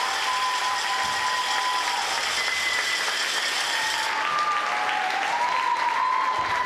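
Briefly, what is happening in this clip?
Audience in a large hall applauding steadily, with drawn-out high-pitched cheers and shouts carrying over the clapping.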